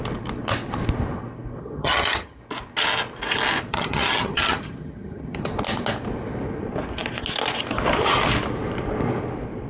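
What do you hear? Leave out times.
Plastic LEGO plates and bricks clicking and clattering as they are handled, picked from a loose pile and pressed together: an irregular run of short clicks and rustles.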